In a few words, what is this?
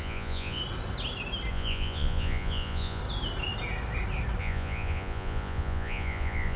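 chirping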